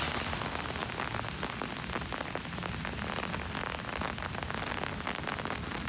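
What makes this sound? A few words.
rain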